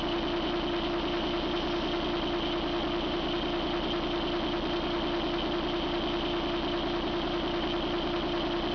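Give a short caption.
Volvo D13 inline-six diesel engine running steadily.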